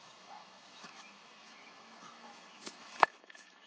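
A cricket bat striking the ball once with a sharp crack a little over two and a half seconds in, a softer knock coming just before it.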